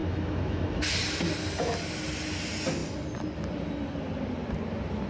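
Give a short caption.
Raft ride's conveyor-belt lift running with a steady low mechanical rumble under rushing, splashing water.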